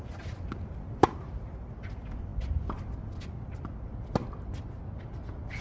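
Tennis rally on a hard court: a tennis ball struck by rackets, giving sharp pops. The loudest comes about a second in and another strong one a little past four seconds, with fainter hits and bounces between them.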